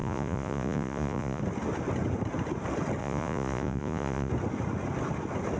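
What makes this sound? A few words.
motorcycle wind noise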